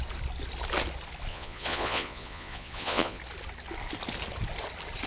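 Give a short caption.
Shallow water splashing and lapping at the bank in irregular sharp bursts as a hooked silver carp is played on the rod.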